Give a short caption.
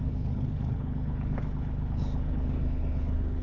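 Komatsu WA20-2E wheel loader's 1,200 cc three-cylinder diesel idling, heard from inside the cab.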